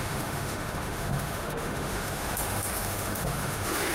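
Breaded turkey patties frying in hot oil in a pan, a faint steady sizzle with a few soft crackles and taps as more patties are laid in.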